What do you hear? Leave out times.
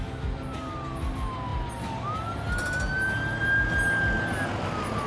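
Ambulance siren wailing as the ambulance approaches and passes close by.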